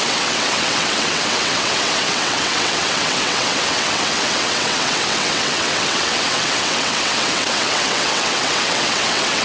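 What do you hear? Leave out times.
Waterfall in full spring flow, with the river below it rushing over rocks: a steady, loud rush of water.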